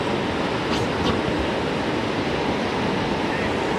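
Steady rush of river water around a raft.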